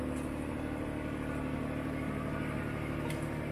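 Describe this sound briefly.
Forestry machine engine running steadily at a constant speed.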